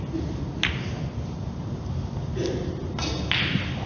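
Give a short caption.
A snooker cue strikes the cue ball with a sharp, ringing click.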